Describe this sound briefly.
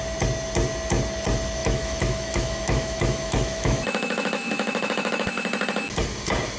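Hammer blows driving a tool into a small metal pinion gear clamped in a vise.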